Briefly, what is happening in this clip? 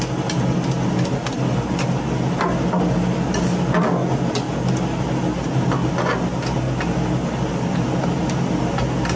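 Metal spatulas knocking and scraping on the frozen plate of a rolled ice cream machine.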